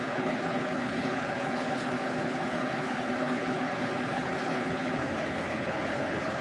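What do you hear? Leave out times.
Steady hum of an HB-E300 hybrid railcar heard from inside the passenger cabin: several held tones over an even noise, with no rise or fall in pitch.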